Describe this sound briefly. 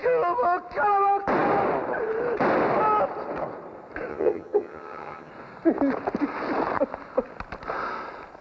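A man's voice making short, wordless vocal sounds, broken by a few longer, louder noisy stretches.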